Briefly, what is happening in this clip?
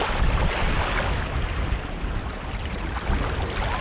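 Small, gentle waves washing up and back over the sand at the water's edge, with a low, uneven rumble under the wash.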